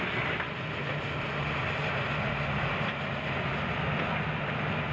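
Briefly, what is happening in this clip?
Hitachi 310 crawler excavator's diesel engine running steadily under load while the machine digs and swings through broken rock.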